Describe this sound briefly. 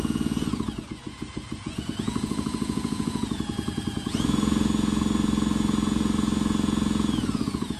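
Cordless drill on high speed spinning a two-stroke chainsaw engine over through its clutch: a high motor whine over a low rhythmic pulsing.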